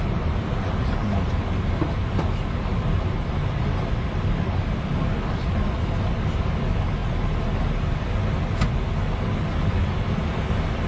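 Steady rumble and hiss inside a Boeing 737 cockpit on the runway, with the engines running, the windscreen wipers sweeping and rain hitting the windscreen. A few faint clicks stand out.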